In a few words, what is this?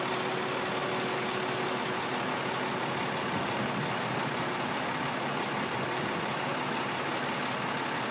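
crane engine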